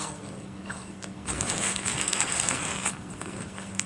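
Close-up eating sounds: McDonald's French fries being chewed, with faint mouth clicks, and a hissy rustle lasting about a second and a half from around the middle.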